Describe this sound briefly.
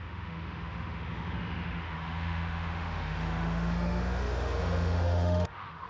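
Car engine at speed, growing steadily louder as it approaches with its note rising.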